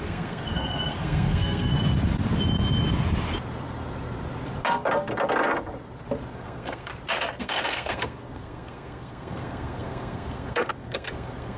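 Low rumble of vehicles with three short high beeps about a second apart; then, after a cut, two bursts of knocking and clatter and a single knock near the end, as a wooden board and hand tools are handled on a wooden picnic table.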